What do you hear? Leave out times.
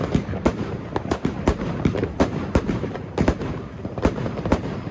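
Argento Tarantula firework battery firing.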